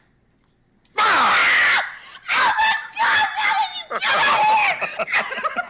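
A woman screaming in fright as she is jumped out at in a scare prank: a sudden loud shriek about half a second in, followed by more high-pitched screams and yells.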